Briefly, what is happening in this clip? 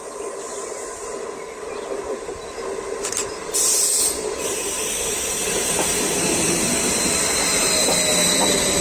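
Intercity passenger train rolling past on the track.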